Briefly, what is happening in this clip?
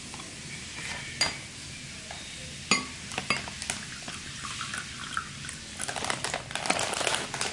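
Dishes and cutlery clinking and clattering in sharp, scattered clicks over a steady low background hum.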